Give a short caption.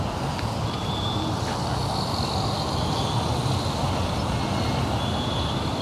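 Steady city road traffic of motorcycles and cars going by.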